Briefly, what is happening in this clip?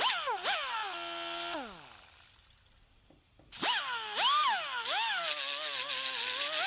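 Short clicks and rattles of handling.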